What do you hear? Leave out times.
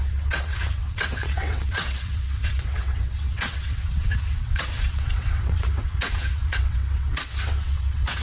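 A blunt billhook hacking at pine branches: about ten sharp blows at uneven intervals. The blade is so dull that each branch takes many blows instead of one.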